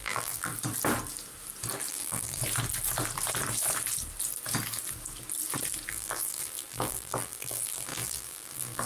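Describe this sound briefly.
Wooden spoon stirring a thick, wet sweet potato and almond filling in a glass bowl: irregular squelching and scraping, with sharp taps of the spoon against the glass.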